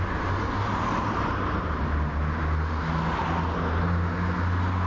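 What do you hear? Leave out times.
Cars passing close by on a city street at night, with a steady low engine hum underneath.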